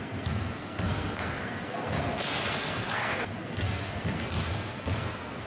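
Basketball dribbled on a wooden gym floor, irregular bounces about twice a second, with a few short high sneaker squeaks and players calling out.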